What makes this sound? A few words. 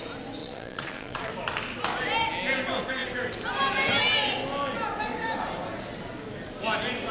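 crowd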